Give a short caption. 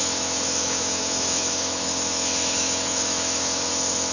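Compressed-air spray gun hissing steadily as clear coat is sprayed onto a car bumper.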